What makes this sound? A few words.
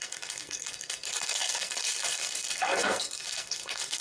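frying oil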